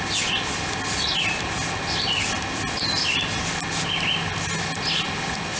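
A bird chirping over and over, short calls about once or twice a second, with a steady insect drone behind.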